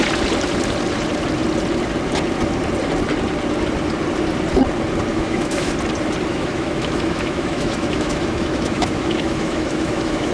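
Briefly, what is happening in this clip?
Clicks and light handling noises as fried pieces are arranged on a paper-lined tray.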